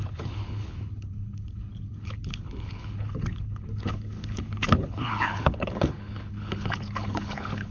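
Irregular knocks, clicks and scrapes from handling a small caught fish and tackle aboard a kayak, over a steady low hum.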